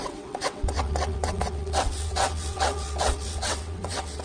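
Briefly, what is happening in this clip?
Graphite pencil shading on sketchbook paper: rapid, repeated scratchy strokes.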